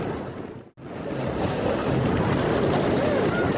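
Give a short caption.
Strong wind buffeting the microphone over choppy waves washing and breaking against a concrete shoreline, a loud, steady rush.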